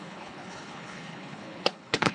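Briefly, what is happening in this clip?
Fireworks going off: sharp bangs and cracks from rockets and shells at irregular intervals over a steady background hiss.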